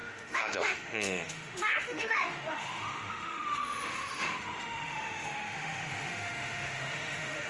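A siren wailing: its pitch climbs quickly about three seconds in, then slides slowly down over the next five seconds.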